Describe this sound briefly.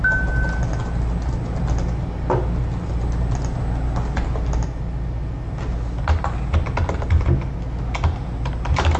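Typing on a computer keyboard, faint, in several quick runs of keystrokes with short pauses between them.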